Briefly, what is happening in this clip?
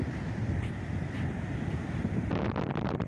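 Strong wind buffeting the microphone over the steady wash of heavy breaking surf.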